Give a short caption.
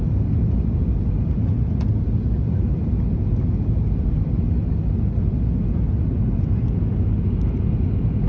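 Steady, loud cabin roar of a jet airliner descending on approach with flaps extended: engine and airflow noise heard from inside the cabin, heaviest in the low end.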